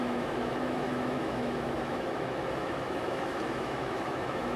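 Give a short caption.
Steady rushing noise of Gulf of Mexico surf.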